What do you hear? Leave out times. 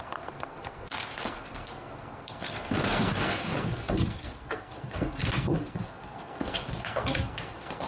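A cat scrambling in and around a collapsible nylon fabric play tunnel on a wooden floor: irregular bursts of rustling fabric and light knocks and clicks.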